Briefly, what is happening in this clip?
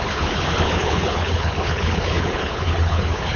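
Small sea waves washing steadily against a rocky shore.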